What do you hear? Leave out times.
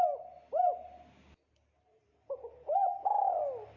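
Spotted dove (tekukur) cooing: six phrases in a row, each a quick run of several rolling coos, with short pauses between them.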